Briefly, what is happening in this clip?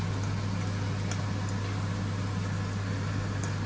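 Food sizzling and simmering in pans on an electric hob, a noodle omelette frying and a curry sauce bubbling, over a steady low hum, with occasional small clicks and pops.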